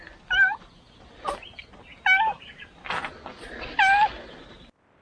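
Three short, wavering animal calls about a second and a half apart, with a few soft knocks between them; the sound cuts off suddenly near the end.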